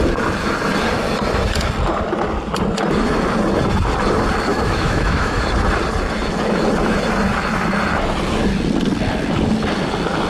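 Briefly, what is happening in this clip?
Mountain bike rolling fast down a rocky dirt trail: a steady rumble of knobby tyres on dirt and gravel with wind on the microphone, and a few sharp rattles and knocks from the bike over rocks.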